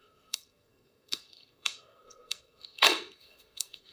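Short clicks and rustles of handling as a roll of duct tape is picked up and handled, about six in all, the loudest about three seconds in.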